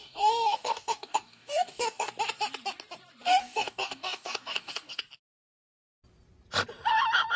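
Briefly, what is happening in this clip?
A baby laughing hard in rapid, repeated bursts of belly laughter.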